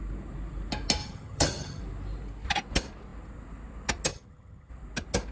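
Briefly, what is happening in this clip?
Sharp metal-on-metal clinks and taps, about ten of them, several in quick pairs, each ringing briefly, over a steady low hum.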